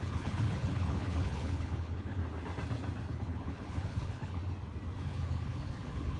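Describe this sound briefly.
A locomotive's multi-note air horn sounds.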